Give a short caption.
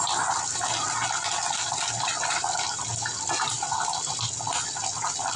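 Ginger-sugar syrup bubbling at a boil in a pan, with many small pops, while a wooden spatula stirs it; the mixture is cooking down and thickening.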